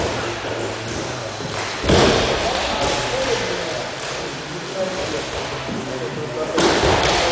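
Wrestlers' bodies thudding on a wrestling mat in a large gym hall: two loud echoing thuds, one about one and a half seconds in and another near the end, with indistinct voices in between.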